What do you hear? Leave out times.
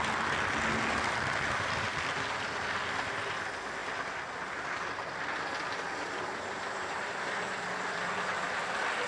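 Model railway diesel trains running past on the track close by.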